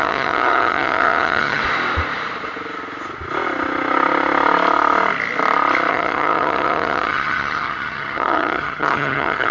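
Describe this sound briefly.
Motocross bike engine revving hard and easing off again and again as the throttle is opened and closed through the track's straights and corners. Scattered knocks and rattles from the bike over the rough dirt.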